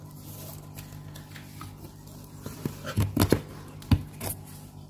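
Corrugated cardboard box flaps and an inner packing box being handled and pulled open by hand, with a cluster of scrapes and knocks about three to four and a half seconds in. A steady low hum runs underneath.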